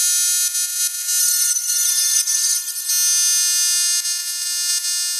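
Portable tyre inflator running with a steady, high-pitched buzzing whine while it pumps up a plugged motorcycle tubeless tyre. The inflator is old and, its owner says, no longer working well.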